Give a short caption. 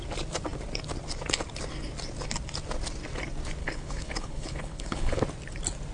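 Close-miked eating: a woman bites into a golden pastry roll and chews, with many quick, irregular mouth clicks and crackles.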